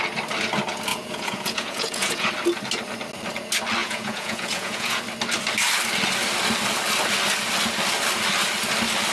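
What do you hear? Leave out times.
Wet concrete full of gravel scraping and rattling as it slides down into a trench over a steel rebar cage, over the steady hum of a concrete mixer running.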